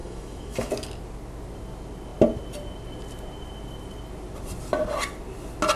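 A metal loaf pan set down on a silicone baking mat with a clunk and a faint ring that lasts about a second and a half, followed near the end by a couple of soft knocks as dough is placed into the pan.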